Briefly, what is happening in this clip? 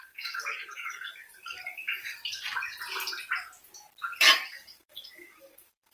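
Steel ladle stirring manathakkali (black nightshade) leaves in a stainless steel kadai as they fry.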